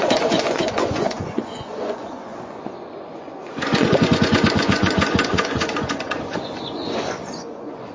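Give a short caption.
Small single-cylinder four-stroke engine of a BSA 300-watt charging set being rope-pulled over and over.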